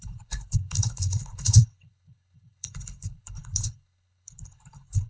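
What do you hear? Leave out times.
Computer keyboard typing in short bursts of key clicks, with brief pauses between words.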